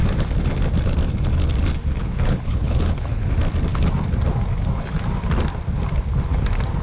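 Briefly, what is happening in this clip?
Wind buffeting the camera microphone while a bicycle rolls over a gravel path, with small stones crackling under the tyres.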